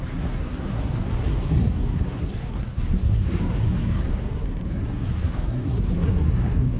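Wind buffeting the microphone in a steady low rumble, over waves washing onto the beach.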